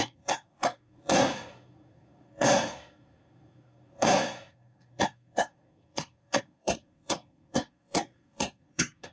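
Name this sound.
punch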